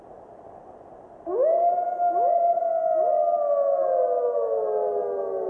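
Wolf howling: about one and a half seconds in, a long howl rises sharply to a high held note, then slowly sinks in pitch and fades. Several shorter rising howls start over it about once a second at first.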